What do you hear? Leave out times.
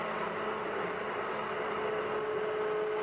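Soltronics SLC-BLENDER03 immersion hand blender running in a pot of lentil soup, pureeing it: a loud, steady motor whine.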